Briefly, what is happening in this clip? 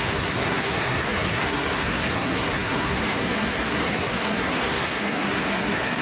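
Automatic horizontal hydraulic baler running: a steady, loud machine noise from its hydraulic power unit and press.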